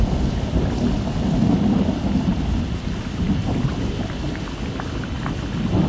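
Steady rain with a low rumble of thunder that swells about one and a half seconds in and then eases off.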